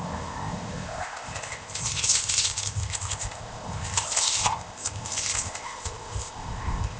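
Plastic piping bag of cake batter crinkling and rustling as it is handled and squeezed, in two spells of rustling over a low steady hum.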